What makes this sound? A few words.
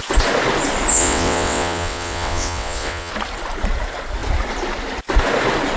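sea water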